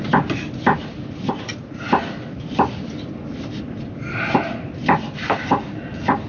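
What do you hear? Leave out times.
Kitchen knife chopping vegetables on a wooden cutting board.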